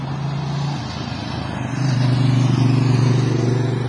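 Steady drone of motor-vehicle engines from the race's escort and team vehicles, growing louder about two seconds in.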